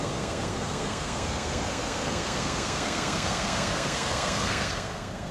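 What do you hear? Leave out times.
Steady rushing of a broad curtain of water falling over a stone weir into a pool.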